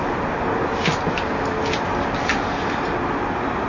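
Steady background hiss with a few faint, short clicks and taps from handling, mostly between one and two and a half seconds in.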